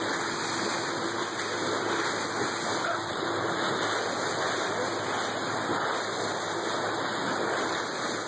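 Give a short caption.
Steady rushing of sea water along a moving boat's hull, an even hiss that does not let up.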